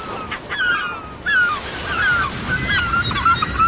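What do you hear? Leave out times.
A flock of birds calling.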